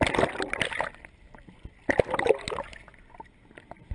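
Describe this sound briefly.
Shallow ocean surf washing and splashing against a waterproof action camera held at the water's surface.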